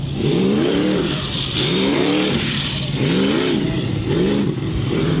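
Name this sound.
race car engine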